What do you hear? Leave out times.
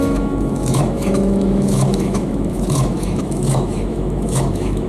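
Chef's knife chopping flat-leaf parsley on a wooden cutting board.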